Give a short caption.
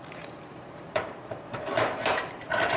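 Cleco sheet-metal fasteners being handled and set into drilled holes in aluminium with cleco pliers: irregular metallic clicks and clinks in short clusters, with pauses between them.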